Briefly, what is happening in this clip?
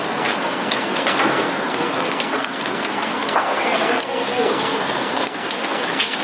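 Fully involved apartment-building roof fire burning: a steady rushing with dense crackling and scattered sharp pops.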